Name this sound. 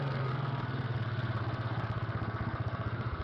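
tractor engine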